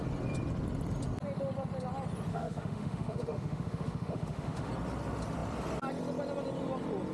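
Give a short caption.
Motor scooter engines running at a roadside stop, with people talking over them.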